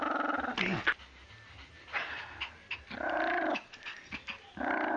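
A tiny Maltipoo growling to guard a box of ammunition from a reaching hand: resource guarding. A long growl breaks off about a second in, a shorter growl comes in the middle with a few sharp clicks around it, and a long growl starts again near the end.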